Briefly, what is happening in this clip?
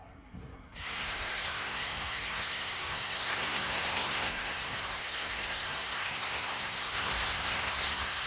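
Cordless stick vacuum running with a steady high-pitched motor whine as its nozzle is worked over sofa cushions and upholstery.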